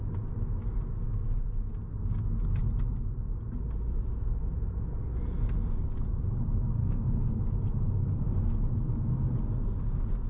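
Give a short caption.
2006 Volkswagen Passat's 3.2-litre VR6 engine and cat-deleted exhaust during steady driving, a continuous low rumble.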